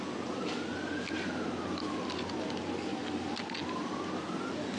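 An emergency vehicle siren wailing, its single tone rising and falling slowly, over a steady background murmur and a few sharp clinks.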